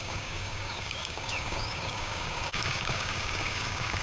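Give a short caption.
Bicycle being ridden over rough dirt and patched road: steady tyre and wind noise with irregular clicks and rattles from the bike over bumps.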